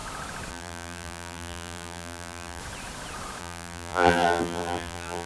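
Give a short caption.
Open-bush wildlife ambience: a steady high-pitched trill and scattered short chirps.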